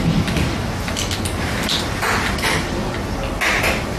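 Tableware and food being handled during a seafood boil meal: several short clicks and clatters, the loudest about three and a half seconds in.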